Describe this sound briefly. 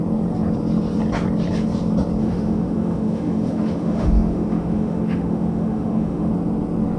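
Steady low hum of room tone.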